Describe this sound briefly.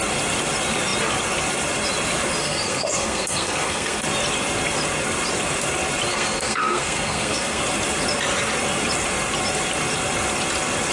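Cake doughnuts deep-frying in oil brought to about 170 °C: a steady sizzle of bubbling oil, with sharp clicks and pops now and then as they are turned with a wire utensil.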